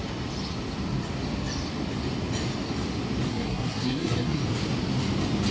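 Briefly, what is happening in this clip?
An R142 subway train on the elevated line approaching and pulling into the station.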